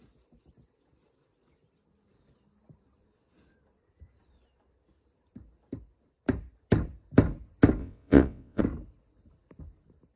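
A tool chopping or striking hard: two lighter knocks, then six heavy strikes at about two a second. A faint steady insect chorus hums underneath.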